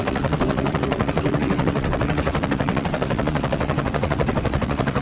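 Small electric motor of a homemade matchbox toy helicopter running fast, its long rotor blades beating the air in a loud, rapid, steady chop over a low motor hum.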